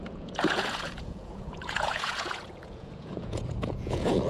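Water splashing in two short bursts as a largemouth bass is let go by hand into shallow water. Near the end, a backpack zipper being pulled open.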